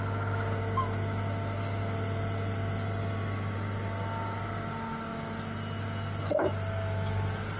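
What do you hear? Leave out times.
Cat M314 wheeled excavator's diesel engine and hydraulics running steadily as its grapple swings a concrete curb.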